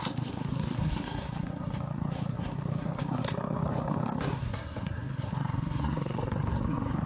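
A small engine running steadily, dipping briefly about five seconds in and then running on a little louder. Over it come scattered light snaps and rustles of leaves and twigs as a stick is pushed through a tree's branches.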